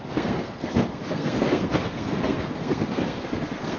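Strong wind buffeting the microphone: a loud, low rumble that swells and eases.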